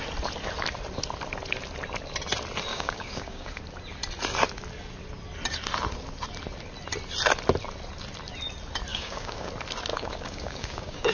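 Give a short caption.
A metal spatula stirring a simmering fish curry in a steel kadai: scattered light clicks and scrapes against the pan over a faint bubbling hiss.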